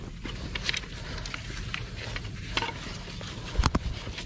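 Small bull shark flopping in a landing net on dry ground: crackling rustle of dry leaves and twigs with scattered clicks, and a heavier thump about four seconds in.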